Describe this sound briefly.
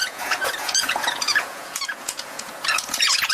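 A hand mixing and squeezing whole wheat flour into wet chapati dough in a glass bowl. It makes irregular sticky squelches and squeaks, with scattered light taps against the glass.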